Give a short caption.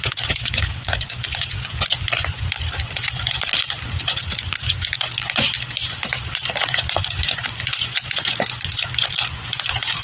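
Bonfire of scrap lumber boards burning, the wood crackling and popping with dense, irregular sharp snaps.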